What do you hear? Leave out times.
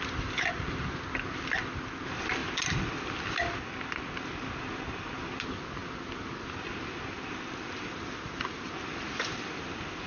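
Thin wooden scrap slats clicking and knocking together as they are handled and fitted into a small slatted frame.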